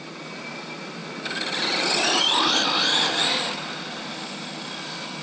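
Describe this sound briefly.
Losi 22S drag car's brushless motor and drivetrain whining as the car launches on a 2S LiPo with the stock 16-tooth pinion.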